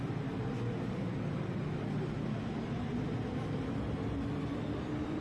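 MTR M-train pulling out of the station alongside the platform, a steady running rumble.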